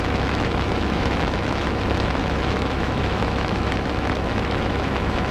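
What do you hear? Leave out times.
Paramotor engine and propeller running at a steady throttle in flight, a constant drone with a steady hum, mixed with wind noise on the microphone.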